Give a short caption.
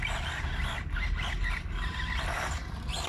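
1/8-scale radio-controlled Xrider Flamingo driving over loose gravel and dirt: a motor whine mixed with tyres scrabbling and scraping on the gravel.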